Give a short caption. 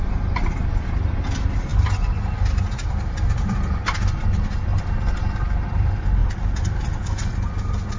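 Cessna 172's piston engine and propeller running, heard from inside the cabin as a steady low drone.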